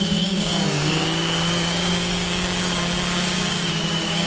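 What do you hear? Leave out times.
Motor and propellers of an FPV model aircraft running steadily in flight, picked up by the camera it carries.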